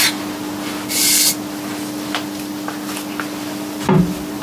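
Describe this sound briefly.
Rosewood guitar fingerboard being hand-sanded with a radius sanding block, shaping the fingerboard's curve: six long scratchy strokes and a short seventh.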